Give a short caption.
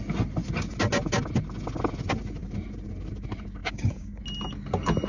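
A small screwdriver clicking and scraping on fridge mounting screws and their plastic screw covers: a scatter of short clicks and taps, over a low steady hum.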